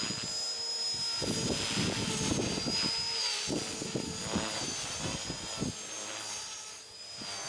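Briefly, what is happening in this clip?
Radio-controlled helicopter in flight: a steady high whine from its motor and rotors, wavering a little in pitch.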